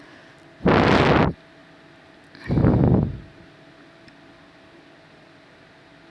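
Two loud scraping strokes of a ladle stirring thick haleem in a steel pot, each under a second long, about a second and two and a half seconds in, over a faint steady hum.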